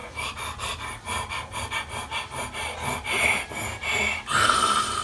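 A man breathing quickly and gasping in short strokes, with a longer drawn-out breathy sound near the end.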